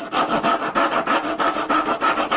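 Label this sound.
rasp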